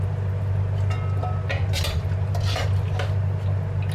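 Metal ladle and spatula scraping and clinking against a stainless steel wok as food is scooped out. There are a few sharp clinks, the loudest near the end, over a steady low hum.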